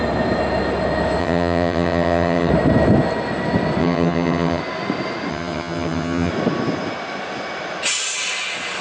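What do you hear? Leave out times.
An electric multiple unit runs loudly at the platform.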